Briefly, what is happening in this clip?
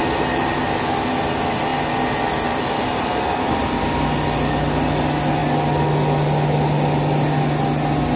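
JAZON JSP-40x80 surface grinder under power, its motors and pumps running with a steady hum and a constant low drone.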